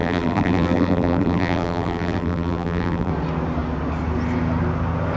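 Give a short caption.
Light propeller aircraft engine droning overhead.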